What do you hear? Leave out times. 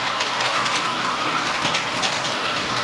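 Bachmann OO gauge model multiple unit running along the layout's track with no sound decoder, its wheels making a dense, rapid clicking over the rail joints and points, over a steady hum.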